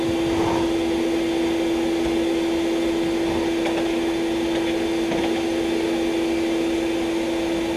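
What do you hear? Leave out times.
Bee vacuum running steadily with a constant hum, its hose nozzle drawing honeybees off the exposed comb.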